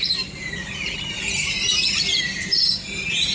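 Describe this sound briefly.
A flock of rainbow lorikeets chattering: many high-pitched, overlapping chirps and screeches, with a faint steady hum underneath.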